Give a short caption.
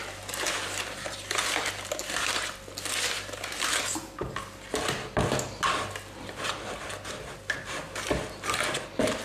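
Brownie batter being stirred by hand in a plastic mixing bowl.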